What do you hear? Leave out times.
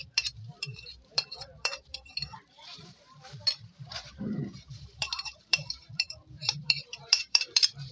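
Hand in a plastic glove kneading and squeezing shredded banana heart in a glass bowl.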